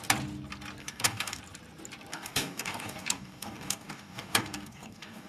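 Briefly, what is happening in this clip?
Wire connectors being pulled off a furnace control board.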